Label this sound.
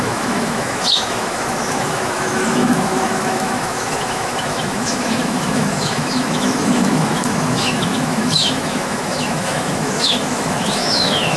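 songbird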